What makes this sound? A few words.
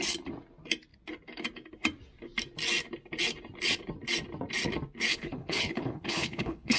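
ratchet wrench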